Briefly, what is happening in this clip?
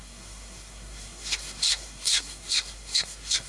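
A perfume atomizer sprayed in quick, short hissing puffs.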